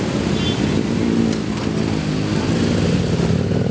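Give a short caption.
Engines of several large touring motorcycles running as the group rides off.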